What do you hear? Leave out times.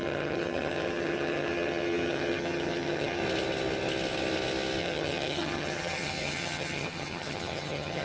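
Vintage Victoria motorcycle-and-sidecar engine running under way.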